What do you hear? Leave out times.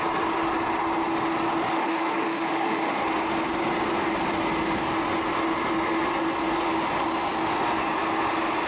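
Boeing 747's four jet engines running at taxi power: a steady, loud noise with a low hum and a high whine, each held on one pitch.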